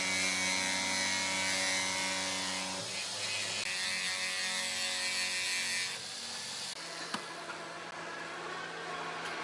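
Corded Makita jigsaw cutting through wooden slats, its motor and reciprocating blade running steadily under load. It breaks off briefly about three seconds in, then carries on more quietly for the last few seconds before stopping at the end.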